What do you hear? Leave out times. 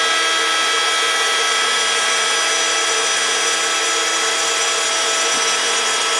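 Genmitsu 3018 Pro CNC router's spindle running at full speed while the bit cuts a clockwise arc through basswood, widening a channel. The sound is a steady whine made of several tones.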